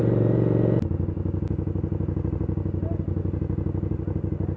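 Motorcycle engine running on the move, then cut off abruptly about a second in to the same kind of engine idling with a quick, even pulse.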